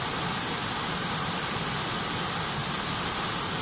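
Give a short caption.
Water rushing over low stepped river weirs: a steady, loud, even rush.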